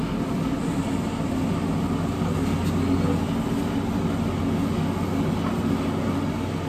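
Pit Boss Lexington 500 pellet smoker's convection blower running, a steady hum, with a deeper hum joining about half a second in; a faint clink about two and a half seconds in.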